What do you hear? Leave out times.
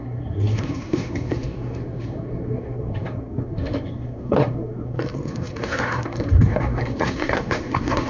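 Tissue paper crinkling and rustling as it is pulled off a small phone.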